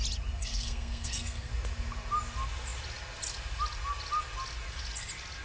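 Forest birds calling: many short high chirps and a repeated short whistled note, over a steady low rumble.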